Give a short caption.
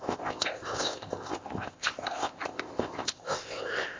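Close-miked eating of spicy ramen and napa cabbage kimchi: rapid crunching and chewing clicks.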